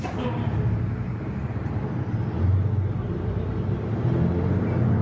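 Road vehicle's engine running as it pulls away and accelerates: a low steady rumble that grows louder about two and a half seconds in, with a brief sharp sound right at the start.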